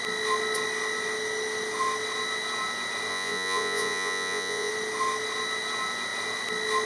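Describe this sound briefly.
DATRON M8Cube high-speed milling spindle whining steadily as a foam-cutting end mill cuts pockets in polyurethane foam. The whine holds several steady tones.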